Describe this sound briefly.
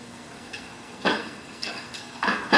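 Handling noise and a run of separate knocks and light metallic clinks as a plastic drill guide is taken off an aluminium wing skin and an aluminium inspection ring is set against it with a hand tool.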